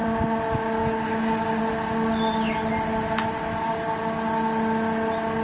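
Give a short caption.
Heavy truck's engine running steadily, probably driving the winch that lets the tank wagon down the trailer ramp: a droning hum held at one pitch.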